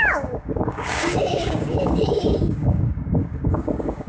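Small plastic toy figures being handled and knocked together, with a short, high, meow-like squeal that rises and falls right at the start and a brief hiss about a second in.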